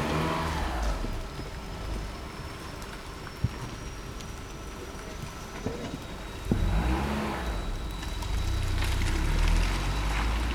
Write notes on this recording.
quiet ambience among the apartment buildings after a strong storm. rain drops sliding from leaves, whirring ac units of a nearby discount store, some bird calls, some echoed conversations.